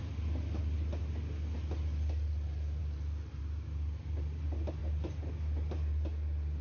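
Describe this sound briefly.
Passenger train coaches rolling past at close range.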